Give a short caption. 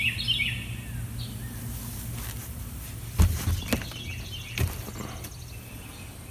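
A songbird singing outdoors.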